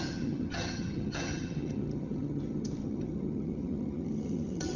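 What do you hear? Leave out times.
Hand hammer striking a red-hot steel horseshoe over the edge of the anvil, beginning to form a clip from the bubble pushed out of the shoe's edge.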